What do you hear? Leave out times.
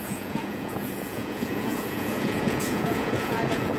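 WAM-4 electric locomotive's horn sounding ahead of the coaches.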